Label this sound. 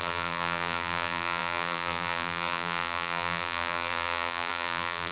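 rain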